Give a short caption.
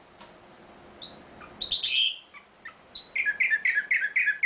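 Red-billed leiothrix (Chinese nightingale) singing.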